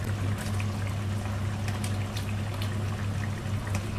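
Thick masala gravy bubbling at a simmer in a kadhai, with scattered small pops over a steady low hum, as paneer cubes slide in from a bowl at the start. The sound cuts out briefly near the end.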